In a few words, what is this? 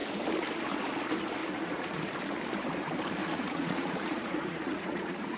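stream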